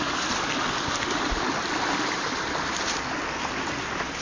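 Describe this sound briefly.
Small brook rushing steadily over rocks, with a few short crackles of dry brush and leaves underfoot.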